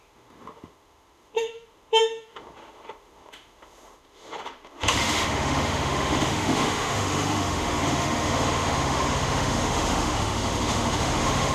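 1975 Honda CL360's twin-cylinder engine catching suddenly about four and a half seconds in and running steadily, on freshly rebuilt carburettors with the pod air filters just tightened. Before it starts there are a few clicks and two short, loud beeps about one and a half seconds in.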